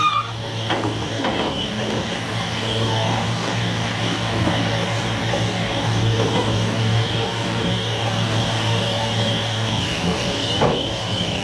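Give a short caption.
A steady machine drone with a faintly wavering whine, like a shop vacuum or dust extractor running, under scattered sharp knocks and clatter as metal bar clamps are taken off a glued-up walnut panel and the panel is handled on the bench.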